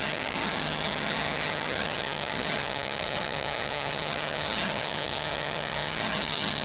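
1973 Arctic Cat EXT 650 snowmobile's two-stroke engine running under way, loud and steady, its pitch dipping and rising a few times with the throttle.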